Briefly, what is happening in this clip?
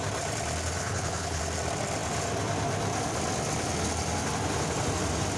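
Vladimirets T-25 tractor's air-cooled two-cylinder diesel running steadily under load, together with the Bizon Z020 combine's header and threshing machinery, heard from the tractor cab while cutting wheat.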